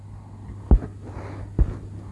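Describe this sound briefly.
Fingertip taps on a phone touchscreen while erasing pixels in a drawing app.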